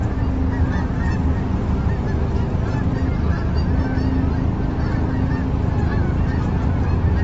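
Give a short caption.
Geese honking over and over, many calls overlapping, against the steady hiss of falling rain.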